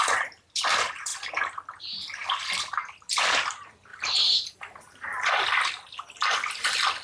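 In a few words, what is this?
water splashing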